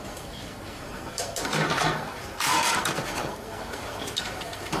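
Plates clinking and clattering in a stainless-steel kitchen sink during dishwashing: a run of knocks about one and a half seconds in, the loudest clatter about a second later, then a couple of single clicks near the end.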